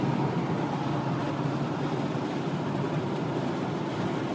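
Steady driving noise of a car heard from inside the cabin while it moves along the road: an even low noise with no distinct events.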